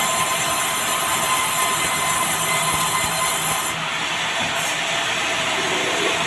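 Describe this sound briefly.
Sawmill band saw headrig running steadily, its blade sawing dry bengkirai (yellow balau) timber into beams. The whine and rasp change in tone a few times.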